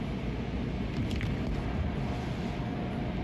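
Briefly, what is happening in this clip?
Automatic car wash heard from inside the car: cloth wash strips and brushes rubbing and slapping over the windshield and body, over a steady rumble of water and wash machinery, with a few sharp taps.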